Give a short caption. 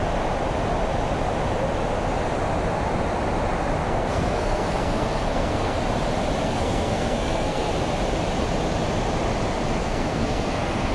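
Steady rushing noise of a high waterfall plunging into a deep gorge, even and unbroken throughout.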